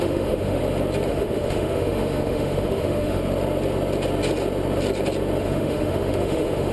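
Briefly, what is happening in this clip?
International tractor's engine running steadily under load, driving a PTO rotary tiller that churns through soil. Occasional faint cracks come from woody debris in the tines.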